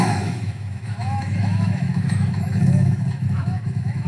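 Side-by-side UTV engine running low and steady as the machine crawls up a rock ledge, with faint voices of onlookers in the background.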